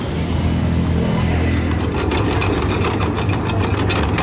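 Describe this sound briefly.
Sugarcane juice crusher running with a steady low drone, its rollers crackling as cane stalks are fed through by hand.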